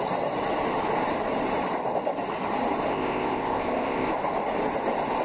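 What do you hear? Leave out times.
Keikyu 1000-series (1890 subseries) electric train running through a station without stopping.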